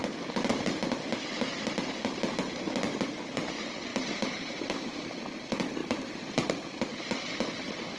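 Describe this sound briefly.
Fireworks going off: many sharp bangs and reports in quick succession over a steady crackle.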